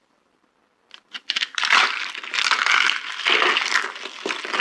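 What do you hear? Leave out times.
Dry carved soap shapes and soap flakes crushed and crumbled by hand: dense crackling and crunching, in five stretches broken by short silences.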